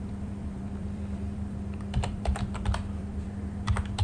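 Computer keyboard keystrokes over a steady low hum: little typing for the first couple of seconds, then a quick run of key clicks in the second half.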